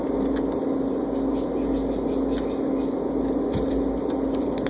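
Rustling and small scattered clicks from a hand and kitten fur brushing close against the phone's microphone, over a steady low hum.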